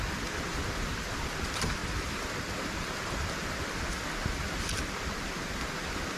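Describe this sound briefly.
Steady hiss of rain, with a few sharp pops from a burning wood campfire.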